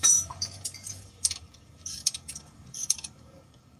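Metal hand tools clinking and clicking: a loud jangle of metal at the start, then a few short separate clicks and clinks.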